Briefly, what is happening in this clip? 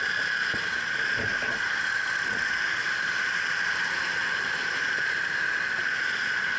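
Motorcycles idling and moving off slowly, heard from a handlebar-mounted action camera: engine and wind noise with a steady high whine and occasional knocks.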